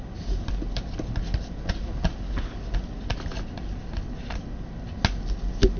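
Basketball trading cards being flipped through and slid against one another by hand: a faint, uneven run of small clicks and snaps, with a few sharper ones near the end.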